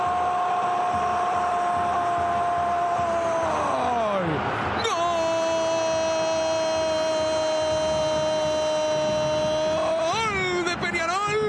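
A football commentator's drawn-out goal cry, "gooool", held on one pitch for about four seconds and then falling away, followed by a second long held cry of about five seconds that wavers near the end.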